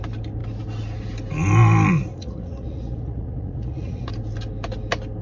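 Steady low hum inside a parked car's cabin, with one short, low vocal sound from the man eating about one and a half seconds in, the loudest thing heard. A few light clicks of a plastic spoon against the Blizzard cup follow later.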